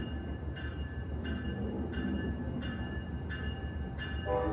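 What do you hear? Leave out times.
Amtrak ACS-64 electric locomotive ringing its bell in steady repeated strokes as it moves slowly through the station.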